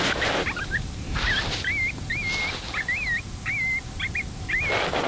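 Repeated short, high, warbling bird-like chirps, several a second. Two louder hissing rushes come at the start and again about four and a half seconds in.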